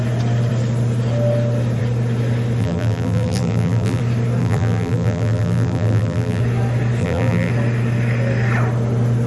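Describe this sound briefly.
Espresso machine pump humming steadily while a shot pulls into the cup.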